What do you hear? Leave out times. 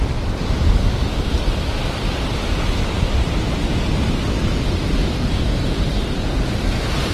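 Ocean surf washing up a sandy beach, swelling louder a few times as waves break and run in. Wind buffets the microphone with a low rumble under it.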